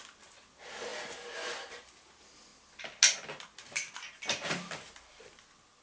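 Soft clicks and rustles from a tabby kitten licking and nuzzling the faux-fur cushion it lies on, with a longer rustle early on and a run of sharper clicks after the middle.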